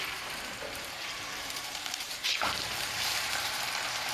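Oil sizzling steadily under a chicken keema paratha frying on a hot tawa. About two seconds in there is a sharp clatter, after which the sizzling is louder.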